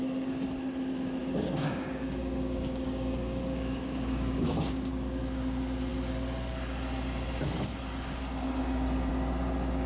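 Schwing trailer concrete pump running steadily under load, its engine giving a constant hum, with a recurring surge about every three seconds as the pump strokes concrete down the line. A deeper engine rumble joins about two seconds in.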